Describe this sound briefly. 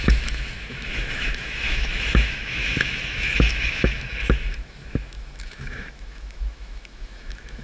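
Skis hissing and scraping over packed, tracked-up snow on a downhill run.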